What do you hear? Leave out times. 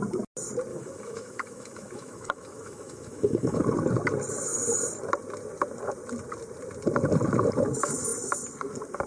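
Underwater recording of a diver breathing.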